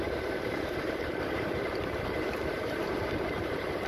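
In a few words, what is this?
motorcycle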